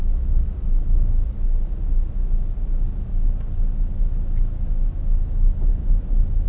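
Steady low engine and road rumble heard inside a truck's cab as it creeps along in slow traffic, with a constant low hum under it.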